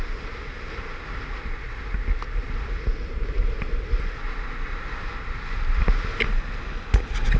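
Wind rushing over the camera's microphone during a parachute descent under an open canopy: a steady noisy rumble, with a few sharp knocks near the end.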